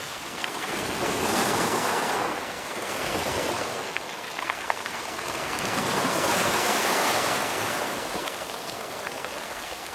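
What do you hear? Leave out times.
Small sea waves washing over and splashing against a shoreline rock.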